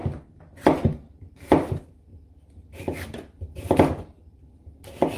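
Kitchen knife slicing a pepper on a chopping board: about six separate strokes, roughly one a second, each ending in a knock of the blade on the board.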